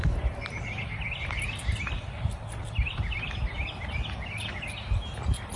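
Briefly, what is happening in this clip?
Outdoor garden ambience: small birds singing faintly with short, repeated chirps, over an uneven low rumble of footsteps and handling of the moving camera-phone.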